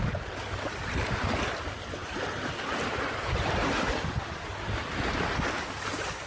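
Shallow sea water lapping and sloshing, with wind buffeting the microphone, strongest near the start.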